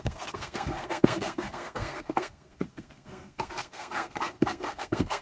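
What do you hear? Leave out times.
Irregular hand-worked scraping and rubbing strokes on a hard surface, in short runs with brief pauses.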